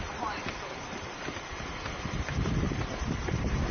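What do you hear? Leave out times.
Insects buzzing in a steady, high-pitched, unbroken drone.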